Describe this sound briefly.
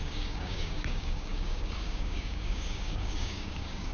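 Handheld eraser rubbing across a whiteboard in repeated wiping strokes, a faint scrubbing that swells and fades with each stroke.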